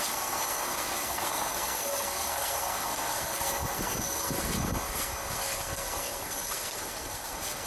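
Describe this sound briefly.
A toddler's high-pitched calls.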